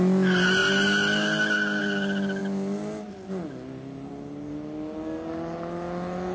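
Hatchback car launching hard from standstill: the tyres squeal for about two seconds as the wheels spin. The engine revs up, drops in pitch with a gear change about three seconds in, then revs up again as the car pulls away.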